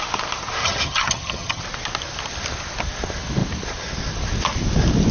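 Walking outdoors with a handheld camera: scattered light clicks and scuffs from footsteps and camera handling over a low wind rumble on the microphone. The rumble grows near the end, and the sound cuts out abruptly for an instant just before the end.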